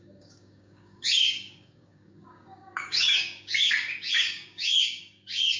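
African grey parrot giving short, high-pitched calls: one on its own, then a quick run of five more about half a second apart.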